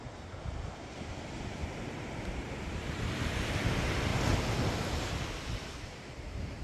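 Surf breaking on a sandy beach below, with gusty wind buffeting the microphone in a low, uneven rumble. The wash swells about halfway through and fades again.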